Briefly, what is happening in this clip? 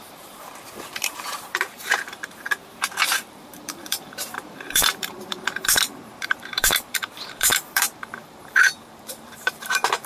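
Metal parts handled on a wooden workbench: scattered clinks, taps and rattles.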